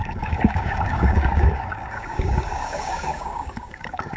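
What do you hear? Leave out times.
Scuba diver breathing through a regulator underwater.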